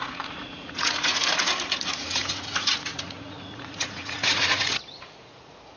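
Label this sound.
bird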